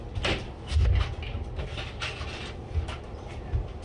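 Light knocks and clicks of tools and small parts being handled: a knock about half a second in, a dull thump about a second in, then a few fainter ticks.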